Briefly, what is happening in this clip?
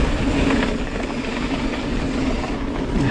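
Mountain bike rolling fast down a dry dirt trail: a continuous rumble of knobby tyres on packed dirt and gravel, with the bike rattling over the bumps.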